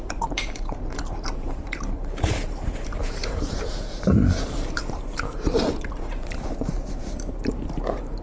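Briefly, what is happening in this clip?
Close-miked mouth sounds of eating abalone and spicy instant noodles: steady wet chewing and biting with many small clicks.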